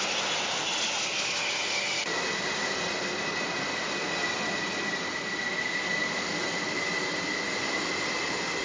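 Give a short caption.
Jet aircraft engines on a carrier flight deck: a loud, steady high-pitched turbine whine that sags and rises in pitch.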